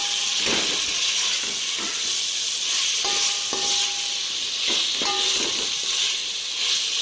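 Sliced onions and tomatoes sizzling in hot oil in an aluminium pot, stirred with a perforated metal ladle that scrapes the pot and clinks against its side several times with short ringing tones.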